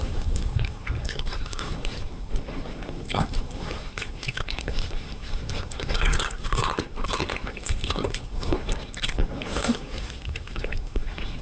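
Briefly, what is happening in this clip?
Close-miked biting and chewing of spiced crab claws: shell crunching and cracking between the teeth with wet chewing, in irregular sharp cracks.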